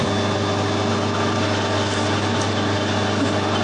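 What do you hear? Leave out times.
Metal lathe counterboring a small part with a twist drill.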